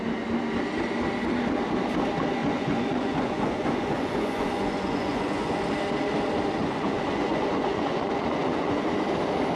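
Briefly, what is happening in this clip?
Class 325 electric postal multiple unit running through a station.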